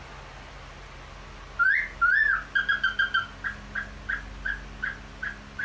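Male cockatiel's courtship whistling. About two seconds in comes a loud two-note wolf whistle, a rising note and then a rise-and-fall note. A quick run of short notes follows, then a string of even chirps about three a second.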